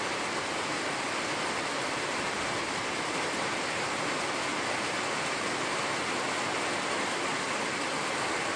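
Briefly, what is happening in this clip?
Steady heavy rain falling, a constant even hiss with no letup.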